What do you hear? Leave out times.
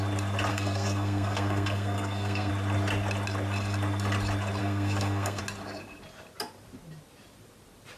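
Bosch VarioPerfect WAQ283S0 washing machine tumbling a wash load.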